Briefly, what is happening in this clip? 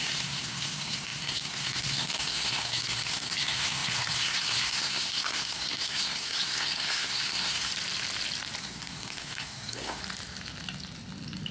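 Mackerel fillets frying in olive oil in a non-stick pan: a faint sizzle while the pieces are laid in with metal tongs.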